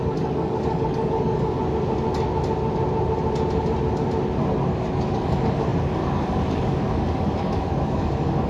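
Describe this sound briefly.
Heuliez GX127 diesel midibus heard from on board while cruising at road speed: a steady rumble of engine and tyres with a high driveline whine that wavers slightly in pitch.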